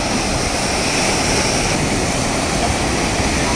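Sea surf breaking on the beach: a steady, even rush of waves, mixed with wind noise.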